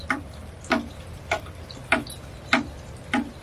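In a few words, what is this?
water drip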